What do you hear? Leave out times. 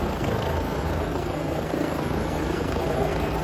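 Helicopter's turbine engine and main rotor running loud and steady as it descends slowly and sets down, with a continuous low rotor drone under broad engine and wash noise.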